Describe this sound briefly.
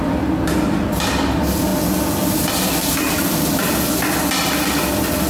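Stir-frying in a wok over a gas burner: a metal ladle and spatula clank and scrape against the pan at irregular intervals while food sizzles.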